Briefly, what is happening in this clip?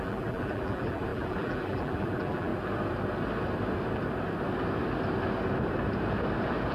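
Steady outdoor hiss and rumble with a low hum underneath and faint voices of spectators, as picked up by an old video camera's microphone.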